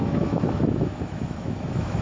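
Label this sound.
excavator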